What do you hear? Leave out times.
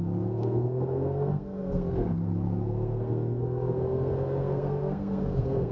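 Toyota GR Yaris's 1.6-litre turbocharged three-cylinder engine heard from inside the cabin, accelerating hard through the gears. The engine note rises slowly.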